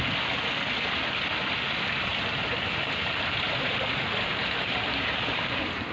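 Water splashing steadily down an artificial rock-grotto fountain into its shallow pool, getting quieter near the end.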